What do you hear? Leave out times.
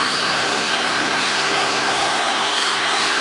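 Boeing 737 turbofan engines running as the jet taxis onto the runway.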